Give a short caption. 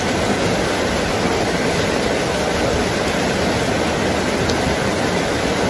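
Heavy rain falling steadily, an even hiss.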